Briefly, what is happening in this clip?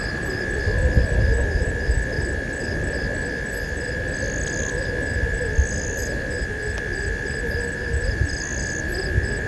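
Night insect chorus: a steady high-pitched cricket trill.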